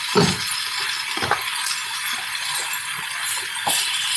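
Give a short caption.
Breaded chicken breasts sizzling in hot oil and butter in a frying pan, a steady hiss, with several sharp clinks and taps of a utensil against the pan.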